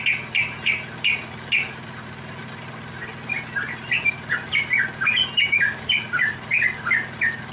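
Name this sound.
bulbul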